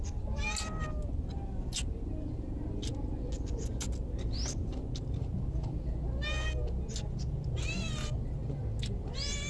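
Short high-pitched animal cries, about five spread out, one of them rising sharply, over scattered light clicks and a low steady hum.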